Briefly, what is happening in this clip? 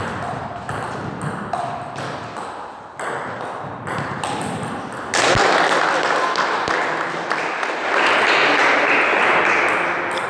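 Table tennis ball clicking against bats and table in rallies, with bursts of shouting and talk from players and spectators that swell after points and fade away.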